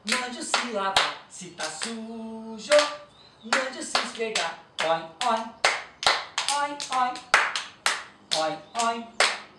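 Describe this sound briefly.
Hand claps and body-percussion slaps in a quick, steady beat, mixed with short, flat-pitched squeaks from squeezed rubber pig toys.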